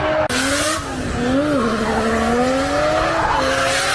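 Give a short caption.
Drift car sliding: its engine revs rise and fall as it goes.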